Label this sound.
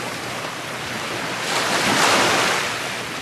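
ocean waves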